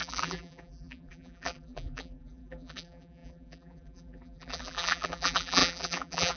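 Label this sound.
foil wrapper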